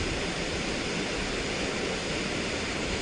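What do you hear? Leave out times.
Steady rush of fast-flowing river water, an even noise that holds without a break.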